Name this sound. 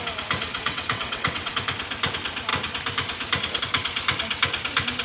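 auto-rickshaw engine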